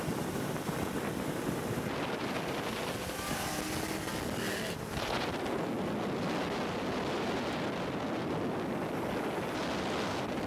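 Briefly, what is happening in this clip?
A 2015 Chevrolet Camaro Z28's 7.0-litre LS7 V8 running on the road, its exhaust note holding steady pitches that shift in a few steps.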